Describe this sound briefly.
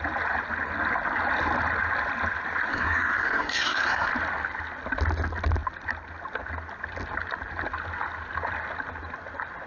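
Sea water sloshing and splashing against a surfboard, heard close up from a camera on the board, with several sudden sharper splashes.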